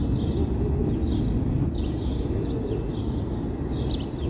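Birds chirping in quick, short, falling notes, several a second, over a steady low background rumble.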